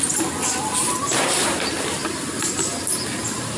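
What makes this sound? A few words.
monkey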